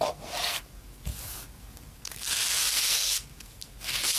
Sound effects > Objects / House appliances
Paper Shuffle and Slide noises
Wiping and sliding pieces of paper around on different surfaces and with various speeds. Recorded for infographics with text sliding in and out in grungy style.
up, magazine, paper, rough, newspaper, rip